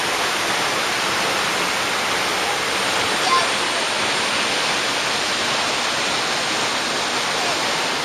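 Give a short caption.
Steady, even rush of a waterfall plunging into its pool.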